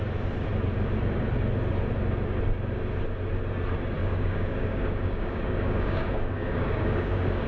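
Diesel locomotives of a BNSF empty coal train working up a grade: a steady low engine drone.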